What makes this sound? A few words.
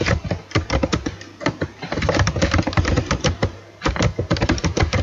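computer keyboard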